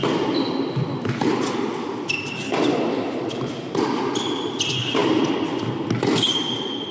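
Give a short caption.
Tennis rally on an indoor hard court.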